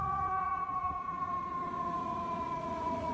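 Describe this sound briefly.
Fire truck siren wailing, its pitch falling slowly and steadily, over the low rumble of the truck and the surrounding traffic.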